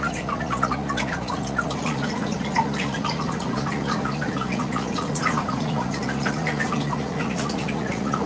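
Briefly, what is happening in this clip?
Aquarium water dripping and splashing: many small, irregular drips and bubble pops over a steady low hum from the tank's filter.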